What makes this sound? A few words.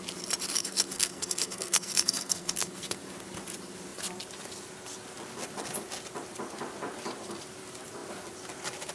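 pebbles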